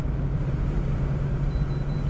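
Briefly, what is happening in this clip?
Steady road and engine noise heard inside a car's cabin at highway speed.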